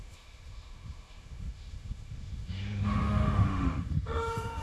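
A cow moos once, a long low call of about a second and a half starting just past the middle, followed near the end by a shorter, higher-pitched call.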